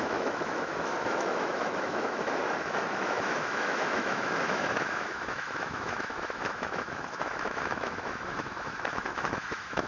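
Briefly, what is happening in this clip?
Wind rushing over an action camera's microphone, with tyre and road noise from a road bike riding in a racing bunch.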